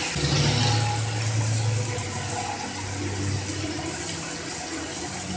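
Garlic-ginger paste frying in hot oil in a non-stick kadhai, a steady sizzle as the paste browns. A single sharp click about a third of half a second in.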